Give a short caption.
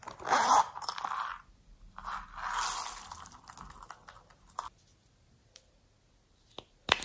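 A few short rustling pours of small beads and sprinkles into a bowl.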